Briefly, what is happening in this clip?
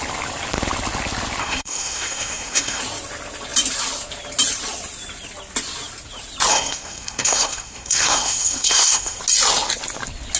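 Long metal spoon scraping and clinking against a metal wok as a boiling curry is stirred, in irregular sharp strokes with short pauses between.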